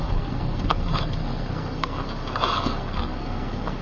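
Car rolling slowly over a gravel road: a low tyre-and-road rumble that eases as it slows, with a few small crunches and clicks.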